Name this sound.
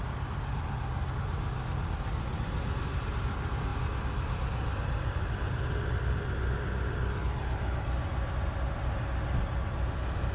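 vehicle engine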